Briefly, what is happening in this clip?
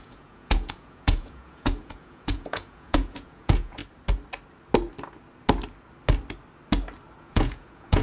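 Bottom of a mug pounding lipsticks pressed into slime on a tabletop.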